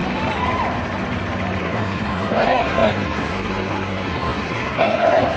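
A small roller coaster's train and ride machinery running with a steady low hum, with people's voices heard over it now and then.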